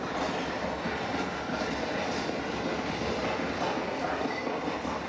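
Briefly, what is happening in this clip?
Steady, dense clattering noise from the dance piece's sound score.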